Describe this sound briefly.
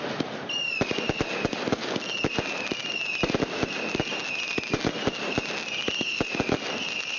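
Fireworks show: a dense, irregular barrage of bangs and crackling bursts.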